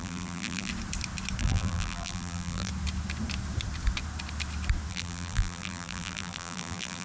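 Small, sharp, irregular clicks and crinkles of hands working a carp rig and a PVA bag of pellets. About halfway through come three dull knocks, the middle one the loudest.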